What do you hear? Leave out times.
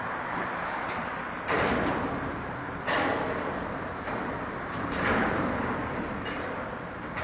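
Demolition excavators with hydraulic shears tearing apart metal brewery tanks.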